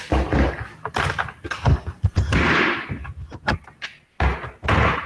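A string of irregular taps and knocks, with two short rustling hisses in between.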